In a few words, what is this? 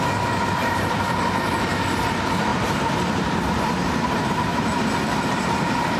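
train horn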